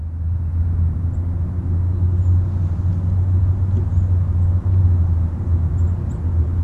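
Steady low rumble of outdoor background noise, with a few faint, brief high chirps.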